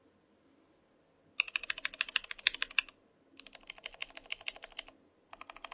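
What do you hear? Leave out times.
Zeal Tealios V2 linear mechanical keyboard switches being pressed rapidly. There are about nine short runs of quick keystrokes, with brief pauses between them, comparing a stock switch, a lubed switch and a lubed-and-filmed switch.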